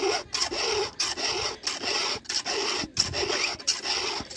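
Round file rasping across the cutters of a Stihl MS 382 saw chain, sharpening it by hand in quick, even strokes, about eight of them with short breaks between.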